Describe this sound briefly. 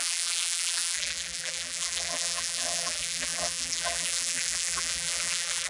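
Oil sizzling in a hot frying pan.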